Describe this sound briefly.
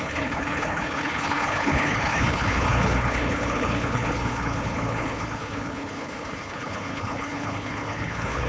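Volvo FL6 fire truck's turbocharged, intercooled diesel engine running.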